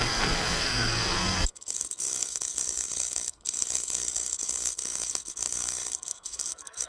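Loud, steady rumble and noise of a moving vehicle's interior, which cuts off abruptly near two seconds in. It gives way to a car dash camera's thin, hissy recording of driving, full of crackles and small rattles.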